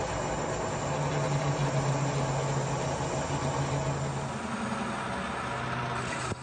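Metal lathe turning a steel gear blank, the cutting tool taking a cut with an even hiss over the machine's steady hum. The sound dips briefly twice near the end.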